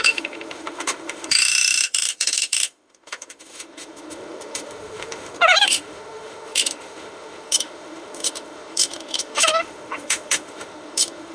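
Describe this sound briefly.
Torque wrench and bolts being run into the cast-aluminium rear cover of a 6.0 Powerstroke diesel block.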